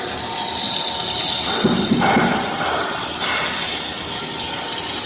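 Twin-screw snack food extruder running: a steady mechanical whir and hiss with a faint high whine, swelling briefly about one and a half seconds in.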